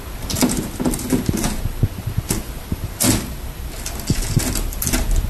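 Freckled monitor (Varanus tristis orientalis) biting and chewing food: irregular small clicks and crunches, with one louder click about three seconds in.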